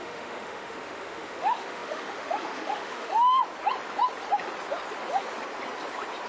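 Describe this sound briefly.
Steady rush of a shallow, flowing river.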